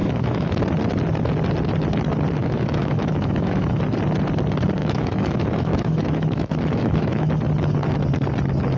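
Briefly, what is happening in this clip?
KTM 1290 Super Adventure's V-twin engine running at a steady road cruise, its pitch shifting a little now and then, under heavy wind noise on the microphone.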